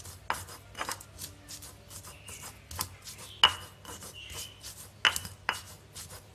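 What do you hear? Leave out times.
Stone pestle grinding pepper and candlenuts in a black stone mortar (cobek and ulekan).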